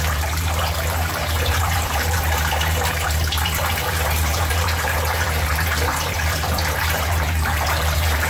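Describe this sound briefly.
Water running steadily from a kitchen tap, over a steady low hum.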